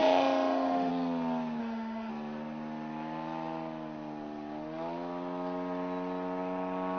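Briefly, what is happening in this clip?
Engine and propeller of a 40% scale Aeroworks Carbon Cub radio-control model plane in flight, its pitch rising and falling with the throttle and the passes.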